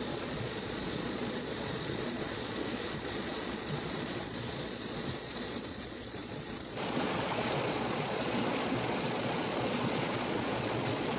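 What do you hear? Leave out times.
Steady riverside ambience.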